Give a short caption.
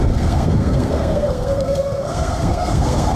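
Sur-Ron Light Bee X electric dirt bike riding fast on a dirt trail: a whine from the electric motor and drive that wavers up and down in pitch with speed, over tyre rumble and wind buffeting the microphone.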